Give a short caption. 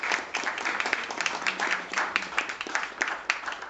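Small audience applauding: many hands clapping in a dense, irregular patter that starts suddenly and keeps going.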